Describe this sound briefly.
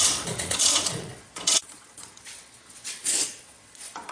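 Metal parts handled on a wooden workbench.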